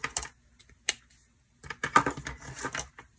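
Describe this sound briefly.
Plastic gel pens clicking and clattering as they are picked up and set down.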